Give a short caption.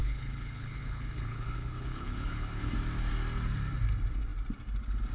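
ATV engine running while riding over rough ground, its revs rising and falling.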